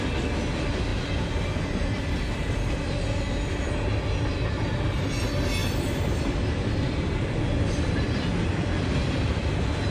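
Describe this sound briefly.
Norfolk Southern freight train of gondola cars rolling past close by: a steady, loud rumble of steel wheels on the rails.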